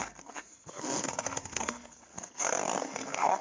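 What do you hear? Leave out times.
Glossy slime being squished and worked by hand.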